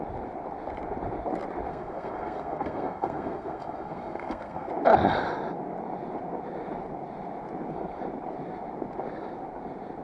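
Fat bike's wide knobby tires rolling and crunching over fresh snow, a steady noise of tire and frame heard close up at the handlebars. About four and a half seconds in there is one brief, louder scrape with a short squeak.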